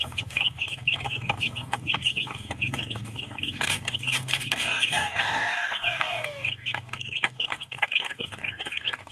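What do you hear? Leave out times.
Two-week-old chicks peeping constantly as they feed, with a hen clucking among them and taps of pecking at the trough feeder.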